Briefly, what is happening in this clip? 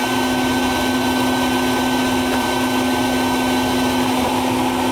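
Bee vacuum motor running steadily with an even hum.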